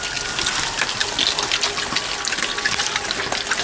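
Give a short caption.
Scottish deerhound puppies chewing raw chicken on the bone: wet chewing and smacking with many small crunching clicks.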